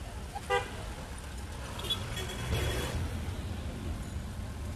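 Busy street noise with a steady low traffic rumble. A short, loud, pitched toot sounds less than a second in.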